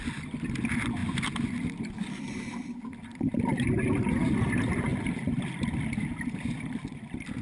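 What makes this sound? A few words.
scuba bubbles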